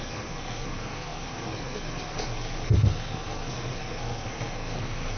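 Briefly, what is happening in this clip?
LG Inverter Direct Drive 9 kg front-loading washing machine filling for the main wash, with water hissing in through the detergent drawer.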